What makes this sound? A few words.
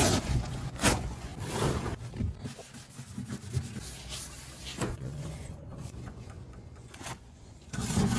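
grill brush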